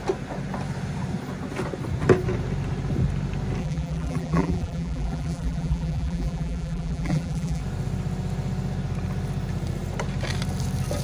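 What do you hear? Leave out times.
Kioti DK4510 tractor's diesel engine running steadily.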